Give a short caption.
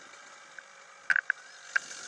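Air rushing over an action camera's microphone in paraglider flight, swelling and easing in gusts over a faint steady whine.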